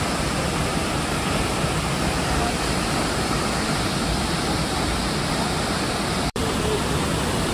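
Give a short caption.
Large waterfall plunging into a pool.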